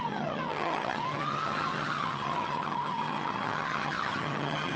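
Police siren on a Soviet militia GAZ-24 Volga wailing, its pitch sweeping down and back up and then wavering, over the noise of a car engine.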